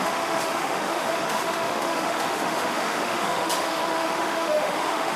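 Citrus sizing machine's exit conveyor belts running: a steady mechanical hum with a couple of steady tones in it, and a few light clicks.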